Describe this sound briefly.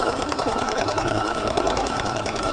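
Domestic sewing machine stitching steadily at speed during free-motion embroidery.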